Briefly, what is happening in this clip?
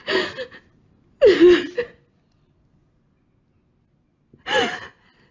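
A woman sobbing: a series of short, broken cries and gasping breaths with silent pauses between them.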